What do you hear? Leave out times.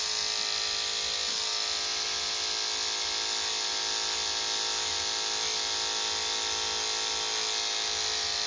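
Corded electric dog clippers fitted with a #10 blade running in a steady buzzing hum as they shave the dog's face.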